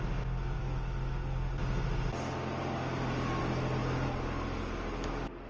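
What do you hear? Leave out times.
Engine driving a Trioliet Gigant 700 self-loading feed mixer, running steadily with a low hum whose pitch and level shift several times as the load changes.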